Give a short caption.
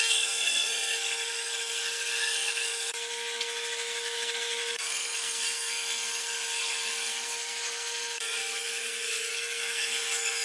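Handheld angle grinder with a sanding disc sanding a curved wooden chair part, its pitch wavering as it is worked along the edge.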